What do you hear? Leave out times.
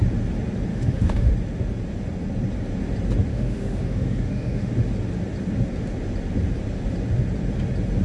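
Steady low rumble of a car driving on a wet road, heard inside the cabin: engine and tyre noise, with a few faint ticks.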